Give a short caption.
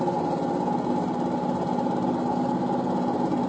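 Film projector running: a steady mechanical whir with a fast, even clatter from the film-advance mechanism, unchanged throughout.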